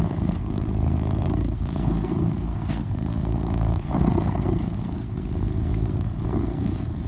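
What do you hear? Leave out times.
Tuxedo cat purring steadily, the purr swelling and easing with each breath.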